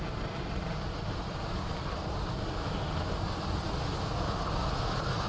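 Falcon 9 first stage's nine Merlin 1D engines during ascent just after liftoff: a steady low rumble with a hiss above it, growing slightly fuller in the second half.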